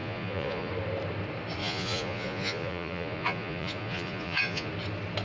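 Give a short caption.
Silicone pastry brush rubbing around the inside of a metal cookie press barrel, with a few sharp clicks of the brush against the metal.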